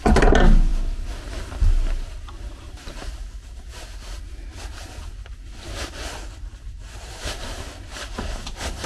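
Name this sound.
heat gun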